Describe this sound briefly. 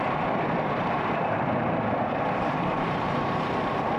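Jet engines of a formation of jet aircraft flying past overhead: a loud, steady roar with a faint high whine running through it.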